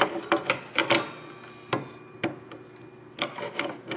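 Irregular hard clicks and knocks of a SawStop table saw's plastic table insert being handled and seated into the saw's metal table top, with quieter rubbing between; the loudest knock comes near the end.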